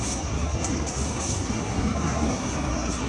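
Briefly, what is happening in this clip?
DÜWAG Pt-Wagen articulated tram running along its track, heard from inside the driver's cab: a steady rumble of wheels and running gear with a faint whining tone.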